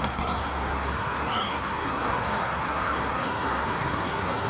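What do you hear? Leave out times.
Steady rushing of the fast-flowing, rain-swollen Sacramento River. Several short, high bird chirps sound over it.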